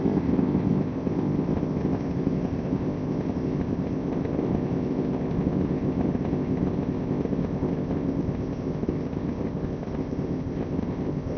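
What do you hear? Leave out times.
Wind rushing over a helmet-mounted camera on a motorcycle at road speed, with the motorcycle's engine running steadily underneath and a faint steady whine.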